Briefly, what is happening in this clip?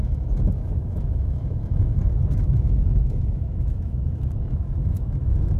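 Car driving slowly over a rough, potholed dirt road, heard from inside the cabin: a steady low rumble of engine and tyres.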